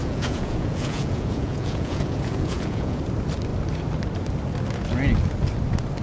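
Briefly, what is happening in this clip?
Wind buffeting the microphone with a heavy low rumble, over scattered sharp crackles and snaps from a small twig fire being fed.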